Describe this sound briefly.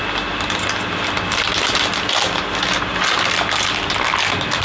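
A small clear plastic bag crinkling as hands open it and pull out the wire leads.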